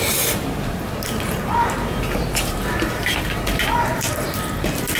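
Mouth sounds of eating rice and fish curry by hand: wet lip smacks and chewing clicks scattered throughout, with a short slurp at the start as the fingers go into the mouth. Between mouthfuls, fingers mix rice on a steel plate.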